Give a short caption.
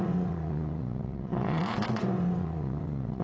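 2024 Ford Mustang GT's 5.0-litre Coyote V8, just fired up, revved through its Ford Performance active quad exhaust.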